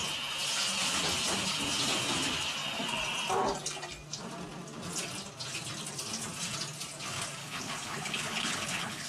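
Water running from a kitchen tap into a stainless steel sink as a glass is rinsed under it, with a sharp knock about three seconds in and a few small clinks after it.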